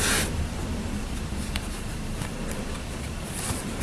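Yarn being drawn through crocheted stitches with a blunt yarn needle while sewing on an amigurumi ear: short soft hissing rustles, one just after the start and a stronger one at the end, with a faint click between them.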